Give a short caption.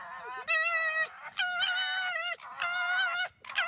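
An animal's loud, repeated calls.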